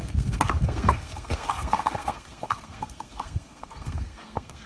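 Footsteps crunching through snow, loud and quick for the first couple of seconds, then fainter, scattered crunches and thumps.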